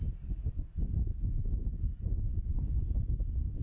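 Wind buffeting the stage microphone: a loud, irregular low rumble that comes in gusts.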